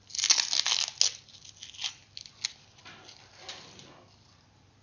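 Protective wrapping crinkling and tearing as it is peeled by hand off a distributor shaft: a loud burst of crackling in the first second or so, then scattered crackles that fade out about halfway through.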